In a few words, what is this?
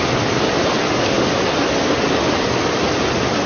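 rain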